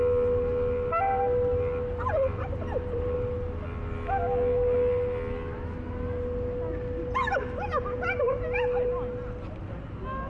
no number, Rue Hector Berlioz, Grenoble, Francia - Audience influencing sonic materials
Recording during Itinérances Sonores #1
Auvergne-Rhône-Alpes, France métropolitaine, France, October 2020